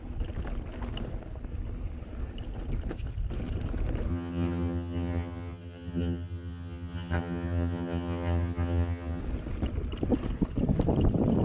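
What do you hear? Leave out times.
On-One Codeine mountain bike rolling down a dirt singletrack.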